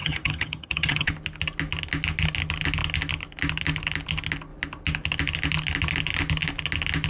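Typing on a Kaze TKL custom mechanical keyboard with linear switches: a rapid, steady stream of key clacks, broken by two brief pauses, just before half a second in and near four and a half seconds in.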